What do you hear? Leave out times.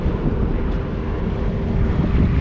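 Strong wind buffeting the microphone, a heavy, rough low rumble.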